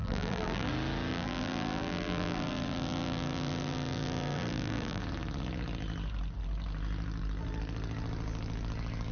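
Car engine revved: the pitch climbs over about two seconds, holds high for about two seconds, then falls back and settles to a steady idle.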